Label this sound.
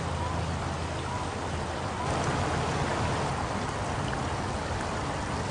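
traffic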